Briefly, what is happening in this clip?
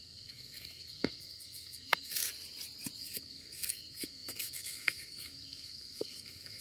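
Insects trilling steadily at one high pitch, with scattered crackles and rustles of dry leaf litter being handled.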